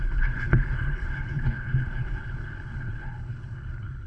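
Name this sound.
wind noise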